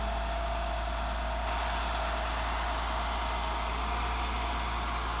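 Flatbed car hauler truck's engine idling steadily.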